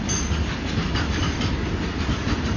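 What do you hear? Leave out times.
Wheels of a fully loaded freight train of BCNA covered wagons rolling past close by, with a steady rapid clickety-clack over the rail joints.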